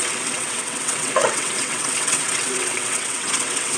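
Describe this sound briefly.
Quail pieces in a wet masala gravy sizzling and simmering steadily in a pan on the stove, faint and even.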